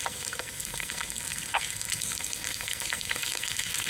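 An egg frying in hot oil in a pan over a campfire: a steady sizzle with many irregular pops and spits of fat.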